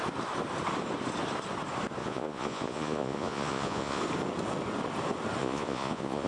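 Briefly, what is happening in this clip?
Steady, even rushing noise of a Boeing 777-300ER's GE90 jet engines heard from afar as the airliner comes in on final approach and lands.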